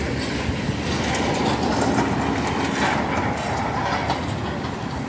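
Road traffic passing close by: vehicle engine and tyre noise that swells about half a second in and eases off near the end.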